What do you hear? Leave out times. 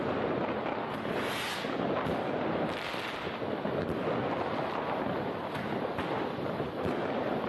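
Many fireworks and firecrackers going off at once.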